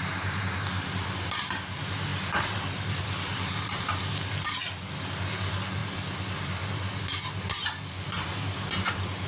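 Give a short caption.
Bean sprouts, bell peppers and tofu sizzling in hot oil in a stainless steel wok.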